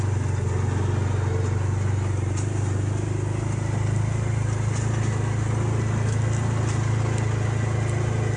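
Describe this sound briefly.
Side-by-side utility vehicle's engine running steadily with a low hum as it drives across a pasture.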